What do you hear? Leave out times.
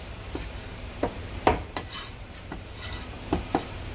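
Cleaver chopping marinated goose on a round wooden chopping block: about ten sharp knocks at uneven intervals, over a steady low hum.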